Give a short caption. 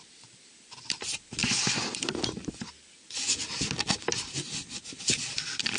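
Handling noise: a few scattered clicks and light knocks.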